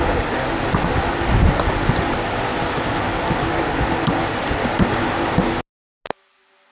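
Computer keyboard keys being typed: a handful of scattered clicks over a steady background hiss. Near the end the sound cuts out completely for about a second, broken by a single click.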